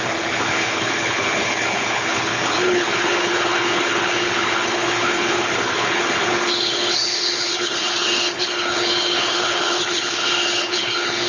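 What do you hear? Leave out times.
Dust-collection vacuum switched on.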